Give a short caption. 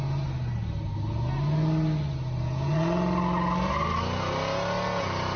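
Car engine idling with a low rumble.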